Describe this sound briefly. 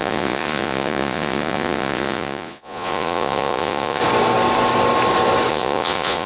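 Bakery workroom sound: machinery humming steadily under scattered knocks and clatter of tools and trays being handled.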